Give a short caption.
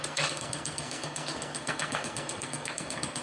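A metal fork beating instant coffee, sugar and a little water in a glass bowl, tapping the glass in fast, rapid strokes as the mixture is whipped into a pale froth, with a few louder knocks. A steady hum, like a fan, runs underneath.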